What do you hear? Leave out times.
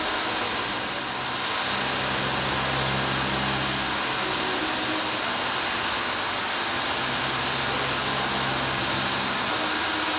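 Intermac Master 45 five-axis CNC stone-milling centre cutting a stone block: a steady hiss of the spindle and cutting.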